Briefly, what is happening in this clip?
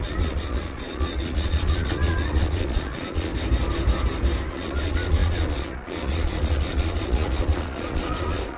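Japanese gyuto kitchen knife being ground on a 400-grit sharpening stone.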